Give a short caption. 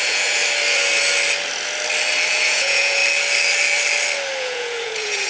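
Handheld angle grinder grinding small patches of a steel test plate clean, the motor running at a steady pitch with the disc scraping on the steel.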